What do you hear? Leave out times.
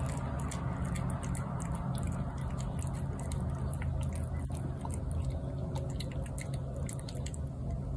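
Feral tabby cat eating wet cat food from a plate: a steady run of small, quick, wet clicks and smacks of chewing and lapping. A steady low hum sits underneath.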